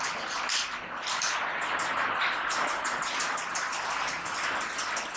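Steady room hiss with scattered faint clicks and rustles, and one sharper click about half a second in.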